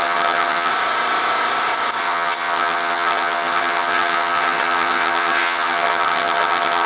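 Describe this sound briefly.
Pneumatic rivet gun running with a steady hum and hiss of air.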